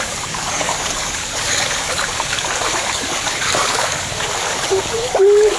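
Floodwater running and trickling, with light scattered splashes. A short voice-like call sounds briefly near the end.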